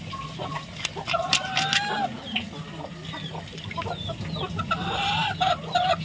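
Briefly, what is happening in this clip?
Chickens clucking nearby.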